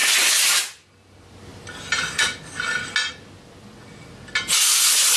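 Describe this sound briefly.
Compressed-air blow gun blowing out a lathe's tool-rest banjo.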